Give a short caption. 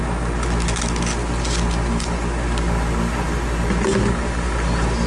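Steady low hum.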